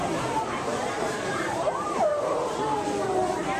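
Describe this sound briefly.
Several people's voices talking over one another, with no clear words, among a crowd.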